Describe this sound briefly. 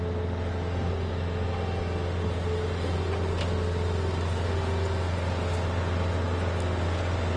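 Bobcat S66 skid steer's diesel engine running steadily as the machine drives with its bucket down.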